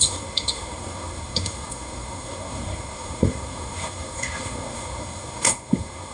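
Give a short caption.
Scattered small clicks and taps of LG V20 phone parts being handled and pressed into place by hand, as the camera module is fitted onto the motherboard.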